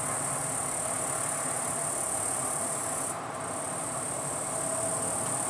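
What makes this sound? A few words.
cricket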